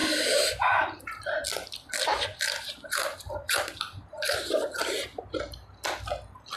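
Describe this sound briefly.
Close-up wet chewing and smacking of mouthfuls of papaya salad with soft rice noodles, with many small irregular clicks and squelches.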